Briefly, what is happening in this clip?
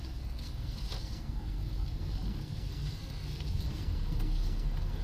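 A car being driven, heard from inside the cabin: a steady low rumble of engine and road noise, with a few small clicks and rattles scattered through it.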